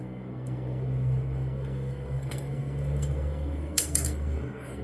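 RJ45 crimping tool's blade cutting through Cat6 network cable: a few sharp clicks and snaps in the second half, over a low steady hum.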